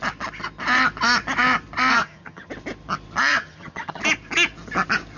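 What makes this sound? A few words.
duck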